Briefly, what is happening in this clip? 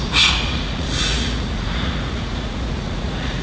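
A man breathing hard under a 225 lb barbell between back squat reps.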